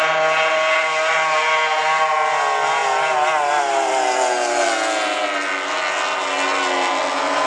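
Several Formula 3 racing tunnel boats' outboard engines running hard: a steady, high-pitched drone. Its pitch slides steadily down over the second half as the boats turn away.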